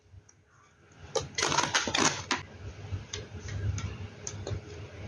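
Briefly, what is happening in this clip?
Inflated latex balloon squeezed and rubbed between hands.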